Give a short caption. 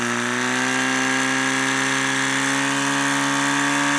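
Portable fire pump's petrol engine running hard as it pumps water through the attack hoses to the nozzles.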